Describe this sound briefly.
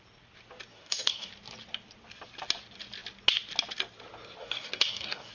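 Small steel ball bearings from a disassembled drawer slide dropping and clinking into a plastic tub: many sharp, irregular clicks and rattles.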